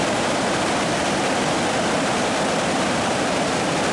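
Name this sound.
rapids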